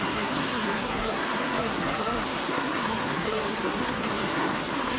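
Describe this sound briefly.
Fast river rapids rushing over a rocky bed in a steady wash of water noise.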